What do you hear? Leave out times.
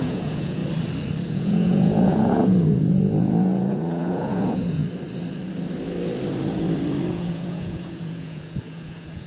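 Handheld heat gun blowing hot air steadily over a phone display to soften the screen adhesive.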